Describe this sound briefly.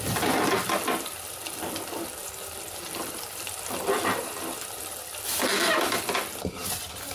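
Wooden spoon stirring and scraping through masala sizzling in a steel pot, with louder bursts a few times.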